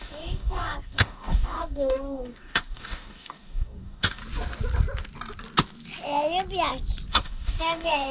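Pickaxe blows into stony ground at a steady pace, about one every one and a half seconds, six in all. A child's voice talks between the strikes.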